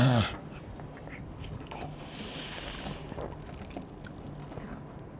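A man's loud, drawn-out yell, about a second long, right at the start; then a breathy hiss about two seconds in and faint chewing as he stuffs a handful of noodles into his mouth.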